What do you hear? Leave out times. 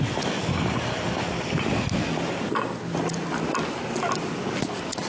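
Footsteps and small scattered clicks on a street over a steady hum of traffic.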